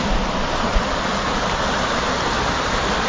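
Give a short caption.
Rainwater runoff rushing steadily down a hillside ditch.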